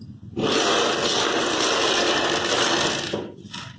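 A heap of small hard plastic building blocks clattering and scattering across a tabletop: a dense rattle for about three seconds, then a short, smaller rattle just before the end.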